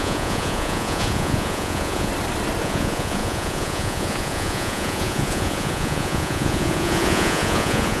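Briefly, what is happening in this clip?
Road traffic driving over a railway level crossing: cars and a bus pulling away one after another, with engine and tyre noise rising and falling as each vehicle passes.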